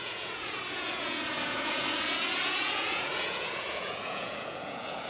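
Model jet turbine (a single B300F) of a 1/5-scale English Electric Lightning passing by in flight. It grows louder to a peak around the middle, then fades as the jet goes away.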